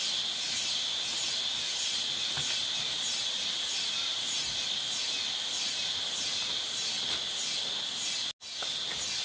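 Chorus of night insects in tropical rainforest: a steady high-pitched buzz with an evenly pulsing trill above it. It cuts out for an instant near the end.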